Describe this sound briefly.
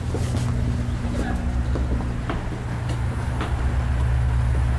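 Footsteps on concrete stairs, short regular steps over a steady low hum.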